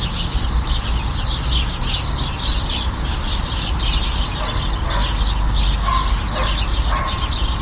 Palacio de Cristal / Invernadero Arganzuela, outside
Recorded at the entrance of this huge greenhouse / botanic garden. A scene involving a big tree, a bunch of interactive birds, some automatic mechanisms from the building, a naughty dog, a static phonographist and the city...
Madrid, Spain, 21 November